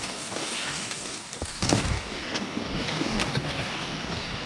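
Leaves and brush rustling against a landing net and gear being carried through thick undergrowth, with a few light knocks, the loudest about two seconds in.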